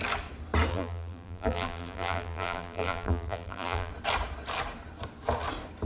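Chef's knife slicing celery stalks on a wooden cutting board: a steady run of cuts, about two a second, each blade stroke ending in a tap on the board.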